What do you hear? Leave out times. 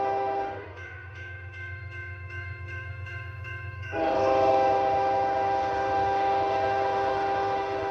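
A BNSF diesel freight locomotive's multi-chime air horn blowing the grade-crossing signal: long, long, short, long.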